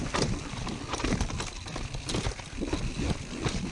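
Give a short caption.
Santa Cruz Heckler mountain bike clattering and rattling over a rocky stone-pitched trail at speed, a continuous rumble of tyres and wind on the camera microphone broken by many sharp knocks as the wheels hit rocks.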